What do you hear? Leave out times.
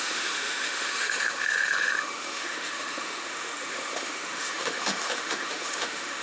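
A silicone spatula stirring wet curry in a large stainless-steel pot, with a few sharp taps of the spatula against the pot.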